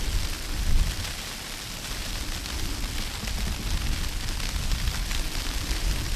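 Steady outdoor hiss with a low, uneven rumble underneath, and one brief bump about half a second in.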